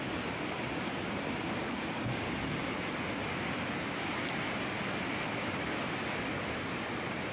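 Steady wash of rough sea surf breaking on a rocky shore.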